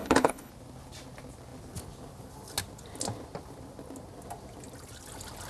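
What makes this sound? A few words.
cordless drill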